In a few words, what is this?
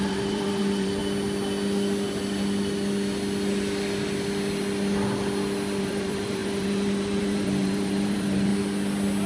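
CNC router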